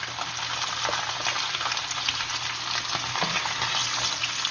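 Breaded bream and bass pieces frying in very hot oil: a steady sizzle with many small crackles.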